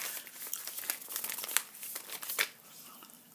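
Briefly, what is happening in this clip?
Close-up crinkling and crackling of a paper mailer envelope being handled, in a quick irregular series of small crackles, mixed with gum chewing.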